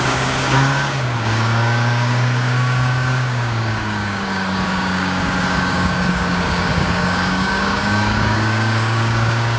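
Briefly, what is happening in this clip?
Clark Michigan 75A wheel loader's two-stroke Detroit Diesel engine running.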